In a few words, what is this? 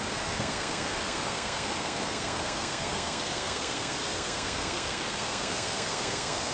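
RC airplane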